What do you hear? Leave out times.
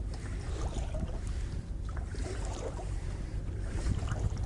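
Wind buffeting the microphone of a camera riding on a kayak, a steady low rumble.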